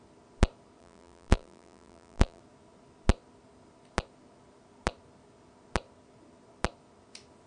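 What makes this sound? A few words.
pulse generator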